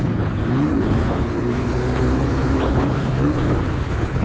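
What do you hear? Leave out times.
Motocross bike engine, heard up close from the bike, revving hard through the gears: the pitch climbs, drops back at each shift or roll-off, and climbs again, over a steady rush of wind and dirt noise.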